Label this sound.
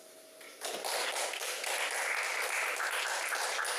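applause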